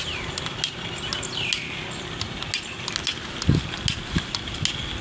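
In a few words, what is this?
lighter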